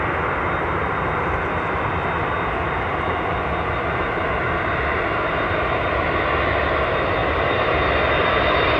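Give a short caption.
Jet airliner's engines growing steadily louder as it approaches.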